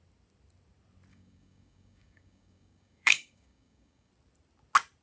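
Plastic squeeze bottle spitting out air and liquid twice, about a second and a half apart, as it is squeezed while running low. Each spurt is short and sharp.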